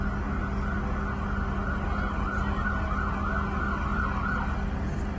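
An emergency vehicle's siren wavering up and down, stopping about four and a half seconds in, over the steady low hum of an idling engine.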